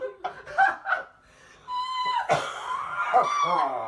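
Several people laughing: short bursts of laughter at first, then after a brief lull a long, loud high-pitched laugh through the second half.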